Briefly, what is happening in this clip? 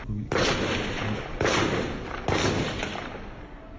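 Gunfire.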